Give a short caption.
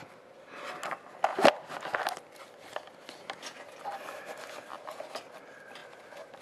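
Handling noise on a workbench: a scattering of sharp clicks and knocks as objects and an ESR meter are moved into place by hand.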